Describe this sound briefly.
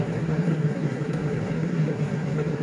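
Air fryer running with a steady motor-and-fan hum.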